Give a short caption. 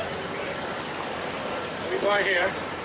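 Steady background noise with faint voices in it.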